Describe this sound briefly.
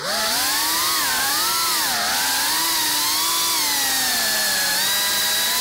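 Geprc FPV quadcopter's brushless motors and propellers whining, the pitch rising and falling with the throttle.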